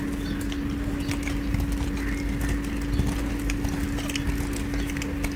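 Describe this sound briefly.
Dry bar soap being cut with a utility knife blade and broken apart by hand: irregular crisp cracks and crunches as chunks snap off, over a steady low hum.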